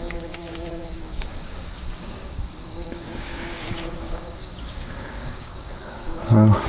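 Bees buzzing among pale touch-me-not flowers, a hum that swells and fades as they fly in and out, over a steady high-pitched insect drone. A short louder sound comes about six and a half seconds in.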